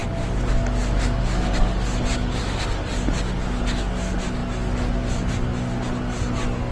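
Footsteps of a person walking on paving stones, about two steps a second, over a steady low hum.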